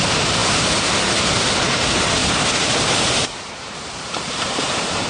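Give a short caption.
Steady rushing noise of breaking ocean surf with wind on the microphone.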